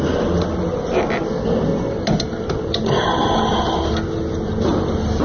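Scattered small metallic clicks and taps as the parking brake cable and its coil spring are worked back onto the rear brake caliper by hand. Two sharper clicks stand out about two and two and a half seconds in.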